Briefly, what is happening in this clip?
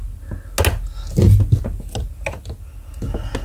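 Screwdriver and hands working the stiff hood-release handle and cable in the plastic under-dash trim: irregular plastic clicks and dull knocks.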